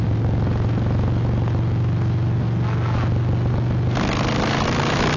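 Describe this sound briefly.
Harley-Davidson V-twin through a Jekill & Hyde flap exhaust, running steadily at road speed with a deep, muffled note, with wind rushing over the microphone at times.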